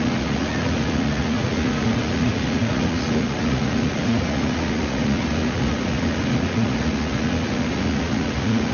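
Steady hum of commercial kitchen equipment: one constant low tone over a hiss of moving air, unchanging throughout.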